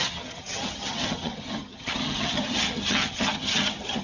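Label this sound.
shovel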